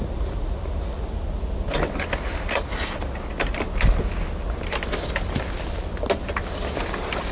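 Clicks and knocks of a wooden plank door being unlatched and pulled open, about seven sharp taps spread over the last six seconds, the loudest about three and a half seconds in, over a steady low rumble.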